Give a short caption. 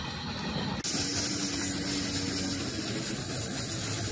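Gas welding torch flame hissing steadily while a steel tube joint is welded.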